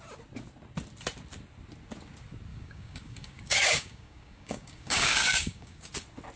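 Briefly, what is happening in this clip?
Clear plastic wrap being pulled off a roll and wound around a cardboard box.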